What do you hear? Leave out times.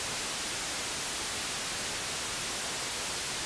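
Loud, steady static hiss, strongest in the treble and unchanging throughout, with no speech audible. It is the sign of a corrupted audio track: the presenters' talk is lost under noise.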